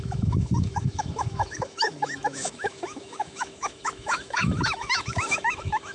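A litter of young puppies squeaking and whimpering in many short, overlapping cries as they jostle to nurse, with a low rumble near the start.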